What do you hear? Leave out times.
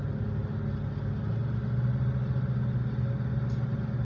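Brush chipper's engine running steadily.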